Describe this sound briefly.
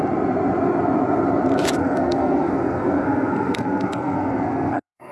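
Very loud, steady droning noise from the night sky, of the unexplained kind called a 'cielomoto' or skyquake.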